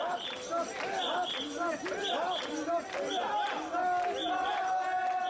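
Crowd of mikoshi bearers chanting in rhythm as they carry the portable shrine, many voices rising and falling together, with a pair of short high-pitched pips about once a second. From about three and a half seconds in, one voice holds a long steady note over the chant.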